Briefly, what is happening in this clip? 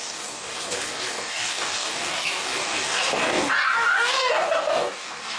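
Water running steadily from a bathtub tap into the tub, an even rush throughout.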